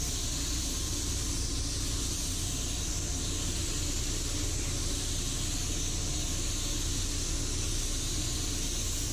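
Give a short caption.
Steady hiss of a gravity-feed paint spray gun's air, spraying metallic base coat onto car body panels, with a steady low rumble beneath.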